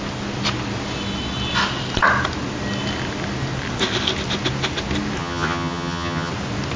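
A metal spoon spreading vegetable masala across toasted bread on a plate: soft scraping and light taps, with one sharp click about two seconds in.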